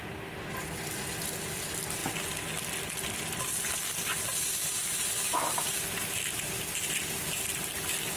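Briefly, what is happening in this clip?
Shrimp and sliced meat frying in oil in a nonstick frying pan: a steady sizzle, with a few sharp clicks of a utensil and a low steady hum underneath.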